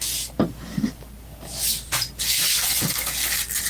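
Clear plastic bag around a solar charge controller crinkling and rustling as the unit is handled and turned over, with a few light knocks about half a second in; the rustling is longest near the end.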